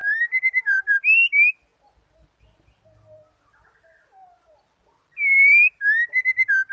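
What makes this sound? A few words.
white-rumped shama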